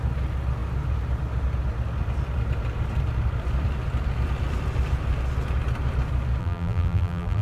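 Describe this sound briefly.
Steady low engine drone and road noise inside the cab of a moving vehicle.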